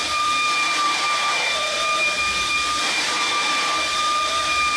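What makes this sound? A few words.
vacuum cleaner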